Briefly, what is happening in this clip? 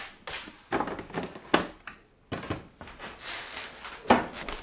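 Kitchen clatter: dishes and cutlery clinking and knocking at irregular intervals, with short scraping and rustling sounds between the knocks.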